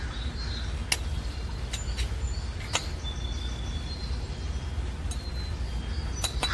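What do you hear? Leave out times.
Birds calling outdoors.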